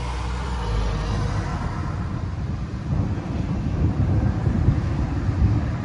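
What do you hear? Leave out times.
Low rumble of a thunderstorm, swelling steadily.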